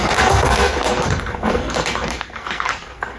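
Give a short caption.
Plastic shrimp bag crinkling and rustling as it is handled and pulled open. It comes in two spells.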